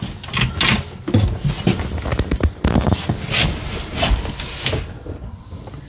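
A quick run of irregular clicks, knocks and light thuds, like cupboard doors and drawers in a motorhome's living area being opened and shut, dying away in the last second or so.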